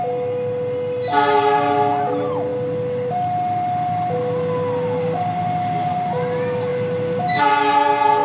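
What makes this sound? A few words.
crossing alarm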